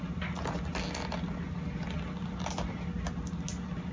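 Fingers picking and scratching at the tape on a cardboard-and-plastic toy box, giving scattered small clicks and ticks over a steady low hum.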